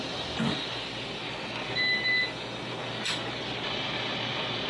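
Brazing torch flame hissing steadily as it heats a copper refrigerant line joint, with a sharp knock about half a second in and a fainter click about three seconds in.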